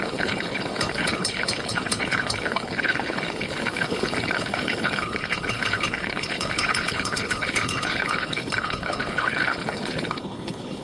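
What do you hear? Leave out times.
Battered pieces deep-frying in hot oil in a cast-iron pot.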